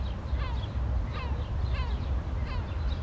pond in the middle oismae, the utopia of an ideal city